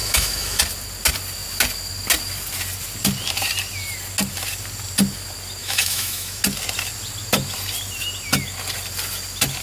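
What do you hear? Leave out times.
Soil being tamped down by hand with a wooden pole.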